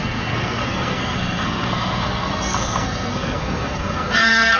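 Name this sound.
vehicle horn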